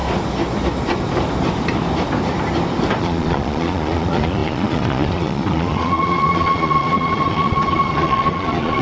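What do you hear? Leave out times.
Narrow-gauge steam saddle tank locomotive pulling away with a train.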